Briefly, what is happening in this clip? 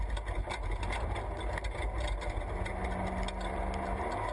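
Class 3 off-road race truck's engine heard from inside the cab as it drives off.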